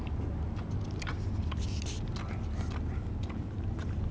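Great Dane puppy and miniature horse licking spilled ice cream off asphalt: scattered short wet clicks of licking over a steady low rumble, with a brief hiss about two seconds in.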